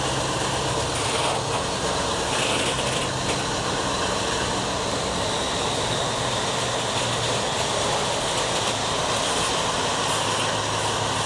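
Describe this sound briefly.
Freight train of container flatcars rolling past at close range, steel wheels running over the rails, with the low steady hum of its diesel locomotives.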